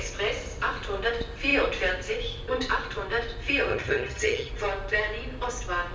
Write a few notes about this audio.
lautsprecheransage, soundmap nrw, - social ambiences, topographic field recordings